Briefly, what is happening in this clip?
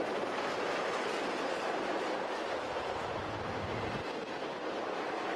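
Intermodal freight train of trailer-laden flatcars rolling past close by: a loud, steady rush of steel wheels on rail, with faint high-pitched wheel squeal now and then.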